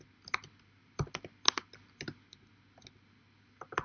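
Computer keyboard typing: scattered, irregular key clicks.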